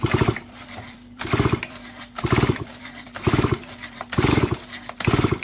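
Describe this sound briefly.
Chainsaw's recoil starter pulled over and over, cranking the engine with the spark plug out and an adjustable spark gap tester in its place to check the ignition coil for spark. Each pull is a short whirring rasp.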